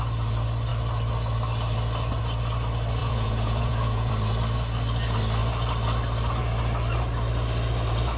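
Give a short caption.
Heavy diesel earthmoving machinery running steadily with a low engine hum, gradually getting a little louder.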